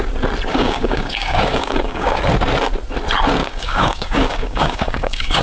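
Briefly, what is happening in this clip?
A block of frozen shaved ice coated in passion fruit pulp being bitten and chewed close to a lapel microphone, giving dense, crisp crunching throughout.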